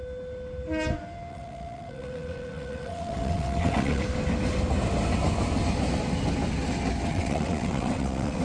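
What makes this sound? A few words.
level crossing alarm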